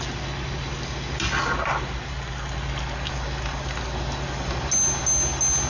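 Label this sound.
clink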